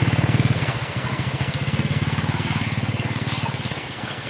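Motorcycle engine running close by with a rapid low putter, fading away toward the end.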